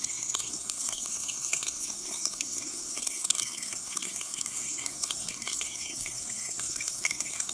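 Water seeping out of a mossy rock face and trickling down in a thin stream, with many small drips and splashes. It begins a moment in, right after a brief silence.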